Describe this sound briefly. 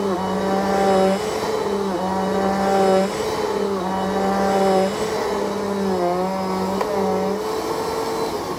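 Bissell upright vacuum cleaner running on carpet.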